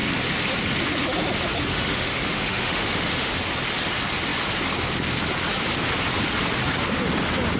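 Wind buffeting the microphone over the rush of water along the hull of a moving tour boat, growing louder near the end.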